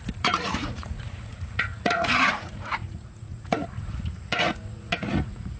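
A metal spatula scraping and turning raw marinated pork rib pieces in a large wok, about five scrapes and clatters, the longest and loudest a little over one and a half seconds in, over light sizzling.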